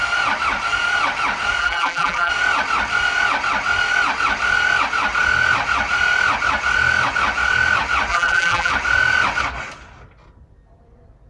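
Electric starter of a T-25 tractor's two-cylinder air-cooled diesel cranking the cold engine slowly for about ten seconds, its whine rising and falling in a steady rhythm with each compression stroke. It stops abruptly without the engine catching, and a few faint clicks follow.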